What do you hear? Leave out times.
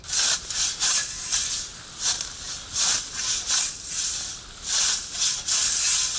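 Tall dry grass being cut by hand with a swung blade.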